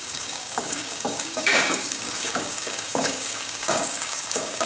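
Penne and tomato sauce sizzling in a frying pan while being stirred, with irregular scrapes and knocks of the utensil against the pan; the sharpest knocks come just under two seconds in and about four seconds in.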